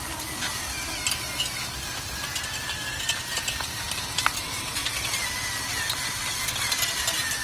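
Small electric gear motor of a homemade RC truck running with a thin, slightly wavering high whine, with scattered clicks and rattles from the drivetrain.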